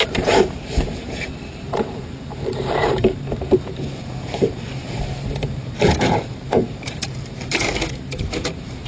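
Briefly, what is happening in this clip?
Scattered knocks and rattles of fishing gear handled on a bass boat's fibreglass front deck.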